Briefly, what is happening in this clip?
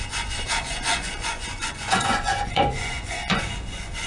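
Rapid, continuous scraping and rubbing strokes by hand on a rusted exhaust muffler pipe, cleaning the metal around a small burnt-through hole before it is patched.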